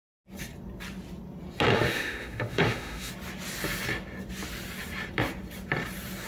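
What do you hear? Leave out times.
Pieces of plywood handled on a workbench.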